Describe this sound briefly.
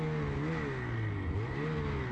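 Two-stroke mountain snowmobile engine running under throttle through deep powder, its pitch rising and falling as the throttle is worked.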